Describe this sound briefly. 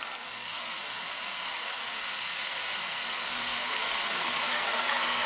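HO scale model freight train rolling past on its track: a steady whirring rattle of small wheels on the rails.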